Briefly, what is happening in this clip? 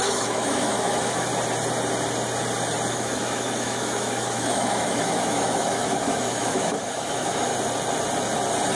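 Band saw running steadily with a low hum, its blade cutting notches into a wooden table leg at times.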